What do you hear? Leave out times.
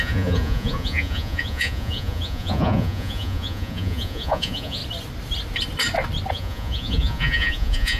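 Chickens clucking faintly, with scattered sharp clicks and taps that are the loudest sounds.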